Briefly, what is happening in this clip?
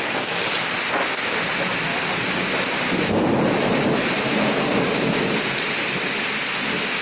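Heavy rain falling steadily through a close thunderstorm.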